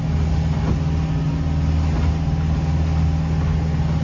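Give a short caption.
Boat engine droning steadily at cruising speed, heard from inside the enclosed cabin, with the rush of water along the hull. Now and then a short thud as the hull slams into the chop.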